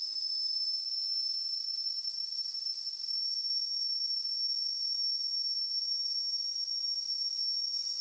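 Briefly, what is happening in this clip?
Whistling teakettle coming to the boil.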